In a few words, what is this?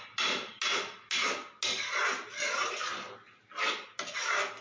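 spoon stirring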